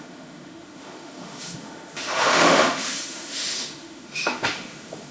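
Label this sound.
bowl and fork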